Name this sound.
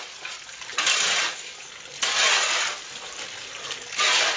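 water splashing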